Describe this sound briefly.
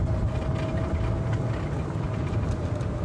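A helicopter hovering low and setting down, its rotor and engine giving a steady, heavy low drone.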